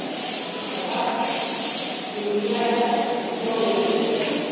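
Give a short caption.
A board duster rubbing chalk off a chalkboard in quick, repeated back-and-forth strokes, erasing the writing.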